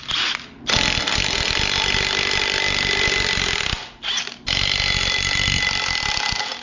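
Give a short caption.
Cordless Milwaukee M18 Fuel impact wrench hammering as it undoes the bolts holding the drive coupler to the flywheel of a Chevy 350 marine engine.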